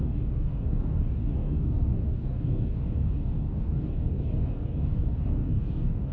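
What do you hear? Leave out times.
Inside the cab of a Ram 1500 with the 5.7 Hemi V8, cruising at about 165 km/h: a steady low drone of engine, tyre and wind noise.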